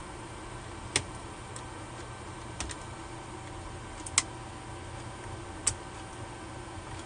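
Small sharp plastic clicks, four of them about a second and a half apart, as a precision screwdriver tip pushes back the little plastic tabs holding a laptop keyboard in place, over a steady low room hum.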